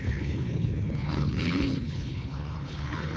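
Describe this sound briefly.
Two-stroke Honda CR motocross bike ridden hard around a dirt track. The engine revs up and falls back again and again as the throttle is opened and shut, and it gets louder when the bike comes close.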